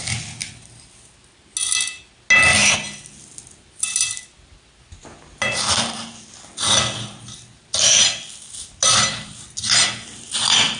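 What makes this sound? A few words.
spoon scraping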